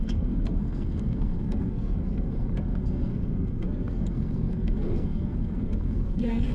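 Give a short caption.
Steady low rumble of a car's engine and tyres on the road, heard from inside the cabin while driving, with a few faint light clicks.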